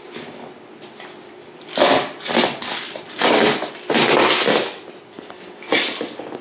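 Kong Wobbler, a hard plastic treat dispenser, being nosed and tipped by a puppy, knocking on the floor and against the wooden cabinet doors with kibble rattling inside. A series of knocks and clatters, loudest between about one and a half and four and a half seconds in.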